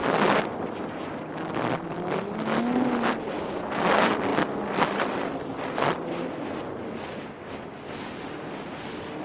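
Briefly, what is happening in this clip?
1998 Polaris Indy XC 600 snowmobile's two-stroke twin engine running while riding a trail, heard from the rider's helmet, its pitch rising and falling several times as the throttle opens and eases off.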